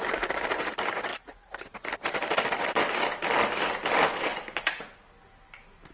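Hand-pulled string vegetable chopper being worked, a rapid clicking whirr as the cord is pulled and the blades spin through green chillies, garlic and ginger. It comes in two spells, the second longer, and stops about four and a half seconds in.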